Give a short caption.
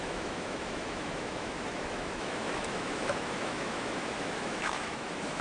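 Ocean surf washing in over the sand.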